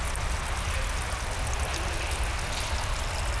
Vilvoorde, Belgium - Dirty underground river
Walking into the underground river Senne, called Zenne in dutch. The Senne river is underground during 11,5 kilometers, crossing all Brussels city. There's 3 tunnels, from Anderlecht to Vilvoorde. Here it's the last tunnel, in the Vilvoorde city. It's very dirty everywhere, will I survive ?
10 December 2017